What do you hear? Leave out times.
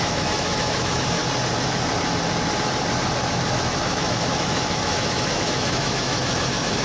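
Diesel engines of large farm tractors running steadily at an even speed, the nearest a Claas.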